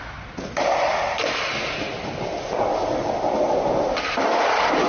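Skateboard wheels rolling over stone paving tiles, setting off with a clack about a second in, then a louder clatter near the end as the board hits the ground again and rolls on.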